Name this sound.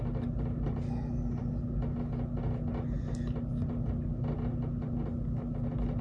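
bottle handling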